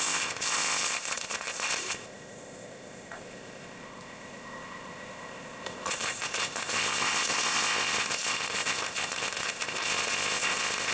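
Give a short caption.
MIG welding arc crackling and sizzling as a steel strengthening plate is welded onto the chassis rail.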